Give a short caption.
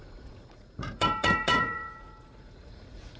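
Three quick metallic clangs that ring on briefly, a metal kitchen utensil knocked against a stainless steel cooking pan.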